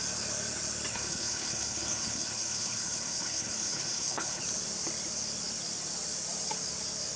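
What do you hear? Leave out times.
Steady, high-pitched chorus of insects, like crickets, chirring without a break.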